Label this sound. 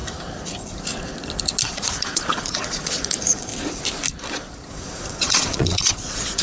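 fishing reel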